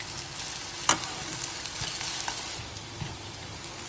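Turon (banana spring rolls with brown sugar) sizzling and crackling in hot oil in a frying pan as they are turned with metal tongs, with a sharp metallic clink about a second in. The crackling eases to a softer sizzle near the end.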